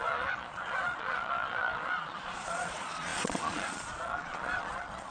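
A flock of geese honking, many overlapping calls throughout, with a brief knock about three and a half seconds in.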